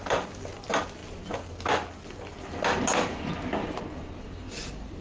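Hand mixing thick vada batter in a stainless steel bowl: irregular wet slaps of the batter and knocks against the steel, about six sharp ones in the first three seconds, then softer squishing.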